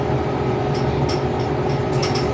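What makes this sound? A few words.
room hum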